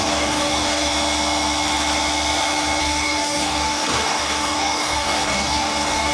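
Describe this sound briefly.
Lipovak Kar 650 gas-flush vacuum packing machine running, its vacuum pump making a steady hum.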